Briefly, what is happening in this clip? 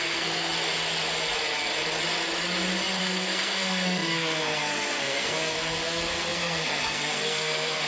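Bench-clamped rotary tool switching on and running steadily with a polishing wheel, buffing the engraved metal case of a lighter. The motor whine wavers up and down in pitch over a steady hiss.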